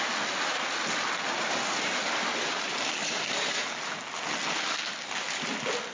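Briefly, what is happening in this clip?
Wrapping paper rustling and tearing as a boxed present is unwrapped by hand, in uneven bursts with a few louder rips.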